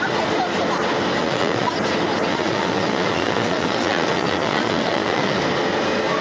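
Factory production-line machinery with a wire-mesh conveyor belt running, making a steady, even noise.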